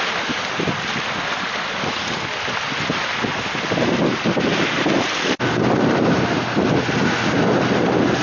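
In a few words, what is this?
wind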